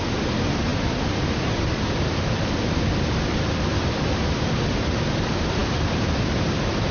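Paresseux Falls, white water pouring over broad rock ledges, making a steady, even rush of falling water.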